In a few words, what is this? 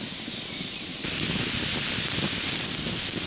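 sizzling meat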